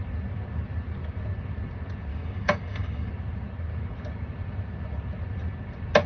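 Two sharp clicks about three and a half seconds apart as the lever-lock tabs of an Experience Lights Genius Pro 16 controller's wire connectors are pushed down on inserted wires, over a steady low hum.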